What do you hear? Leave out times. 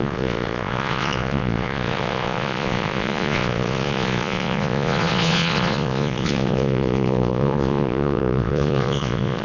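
2.0-litre turbocharged World Rally Car engine running hard on a stage, revs rising and falling with gear changes and lifts.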